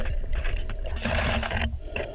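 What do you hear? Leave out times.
Underwater sound heard through a GoPro's waterproof housing.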